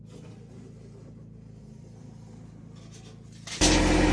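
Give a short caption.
A few short, sharp clicks and knocks.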